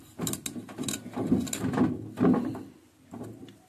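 A cleaver blade scraping down an upright corn cob, shaving the kernels off onto a wooden chopping board. It comes in a series of rough strokes that thin out near the end.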